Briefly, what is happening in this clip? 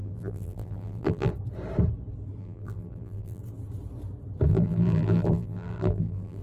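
Canned and packaged food being handled and moved about on pantry shelves: scattered knocks and clatters as items are picked up and set down.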